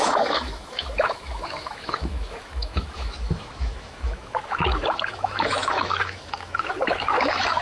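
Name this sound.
kayak paddle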